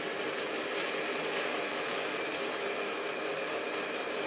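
Miyako countertop blender running steadily, grinding shallots, garlic, chilies and other spices into a wet paste.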